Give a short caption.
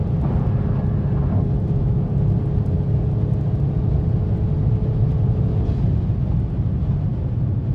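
Kia Stinger GT's twin-turbo V6 pulling hard at highway speed, with road and wind noise heard from inside the cabin.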